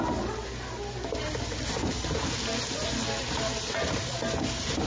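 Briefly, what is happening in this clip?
Onions, carrots and peas frying in a metal pot, sizzling steadily, while a spatula stirs the spices in with repeated scrapes and knocks against the pot.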